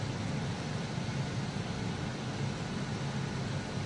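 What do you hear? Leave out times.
Steady low hum and hiss of machine-like background noise.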